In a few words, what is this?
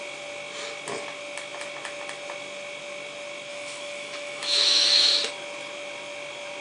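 e-cigarette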